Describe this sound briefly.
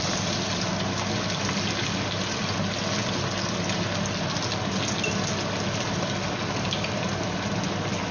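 Rice-paper spring rolls deep-frying in a wok of hot oil: a steady sizzle with fine crackling and a few sharper pops.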